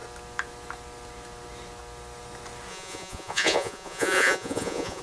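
Soldering iron at work on header pins for small SMD adapter boards. A couple of light clicks come first, then short hisses and scrapes about three and a half seconds in, over a steady faint hum.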